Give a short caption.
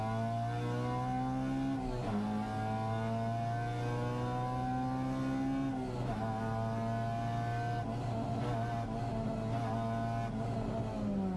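Honda Civic rally car's four-cylinder engine at full throttle, heard from inside the cabin: the revs climb and drop sharply at each upshift.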